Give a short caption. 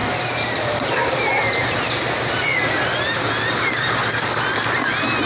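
Outdoor animal chorus of many short, repeated rising chirping calls.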